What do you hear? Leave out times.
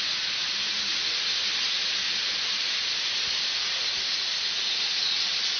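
Many battery-powered Power Trains toy trains running at once on plastic track: a steady, high-pitched whir of small motors and wheels that blends into a hiss.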